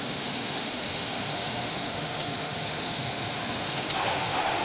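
Steady whir and hiss of running machinery in a workshop, with one sharp knock about four seconds in as the foil roll is handled.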